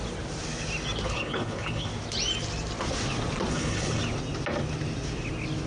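Small birds chirping in short rising and falling calls, with three sharp knocks about three, three and a half and four and a half seconds in, the last two the loudest, over a steady low hum.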